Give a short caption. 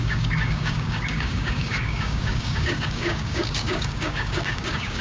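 Green coconut palm leaflets rustling and crackling as they are pulled and tucked into a woven basket.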